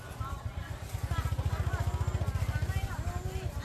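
A motorcycle engine running close by, growing louder toward the middle and easing off again near the end, with people talking over it.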